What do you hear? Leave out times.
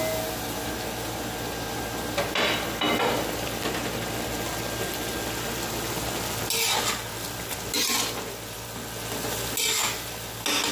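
A metal spatula stirs chicken pieces simmering in sauce in an aluminium wok: irregular scrapes and clanks of metal on the pan over a steady simmering sizzle.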